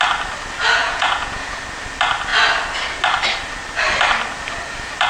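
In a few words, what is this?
ticking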